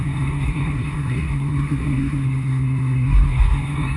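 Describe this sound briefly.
Caterham Roadsport 175's four-cylinder engine running at a steady cruise in the open car, with wind rushing past.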